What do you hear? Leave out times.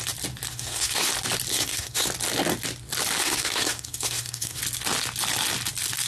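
Clear plastic wrapping crinkling in irregular bursts as it is handled around a rolled diamond-painting canvas.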